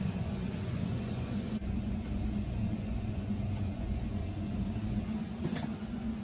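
Freshly rebuilt condensate pump on a commercial steam boiler running, its electric motor giving a steady low hum and rumble. A few sharp knocks near the end.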